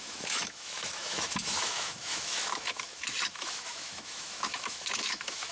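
A camouflaged Benelli Vinci semi-automatic 12-gauge shotgun being handled, giving irregular sharp metallic clicks and rattles.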